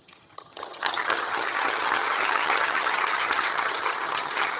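Audience applauding, with the clapping starting about half a second in and then holding steady.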